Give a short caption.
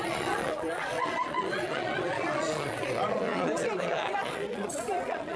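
Crowd chatter: many people talking over each other at once, at a steady level.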